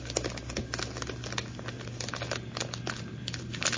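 Clear plastic crinkling and clicking in the fingers, with many small irregular crackles, as small plastic ring sizers are handled and bent.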